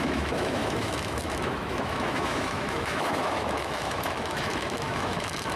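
Many distant consumer fireworks popping and booming at once, merging into a steady crackling din.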